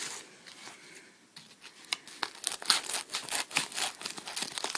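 Plastic wrapping being torn open and crinkled by hand: a quiet rustle, then a busy run of sharp crackles starting about two seconds in.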